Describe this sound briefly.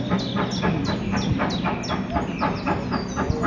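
Steam locomotive No. 9351 working a train under steam.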